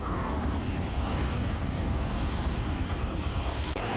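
Motorcycle on the move: a steady rumble of engine and wind noise buffeting the microphone.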